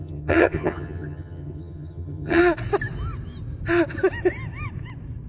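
A person's voice in three loud bursts of short cries, about half a second in, near the middle and again a second later, each cry rising and falling in pitch and trailing off in smaller cries, over a steady low rumble.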